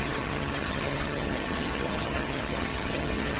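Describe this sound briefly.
Hydraulic cardboard (OCC) baler and its feed conveyor running: a steady mechanical hum with a few steady tones.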